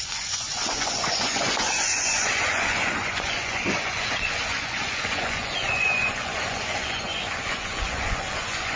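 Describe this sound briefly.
Water jetting under pressure from a broken pipe: a steady hiss, with occasional short splashes as a baby elephant plays in the spray.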